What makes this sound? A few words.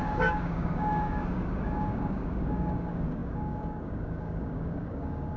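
truck engine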